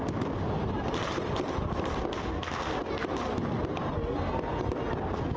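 Fireworks going off: a dense run of sharp crackles and pops over a steady background noise.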